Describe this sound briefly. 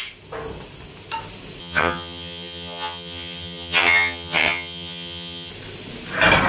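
A series of clinks and scrapes of a glass bowl and tongs against nonstick frying pans on a gas stove.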